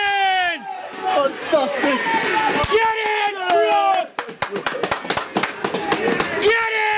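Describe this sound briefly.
Men shouting and cheering a goal in long cries that fall in pitch, one after another.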